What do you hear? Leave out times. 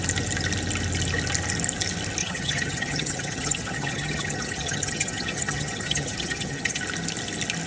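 Aquarium water bubbling steadily from an air stone or filter, a constant fizzing trickle with a low steady hum beneath it.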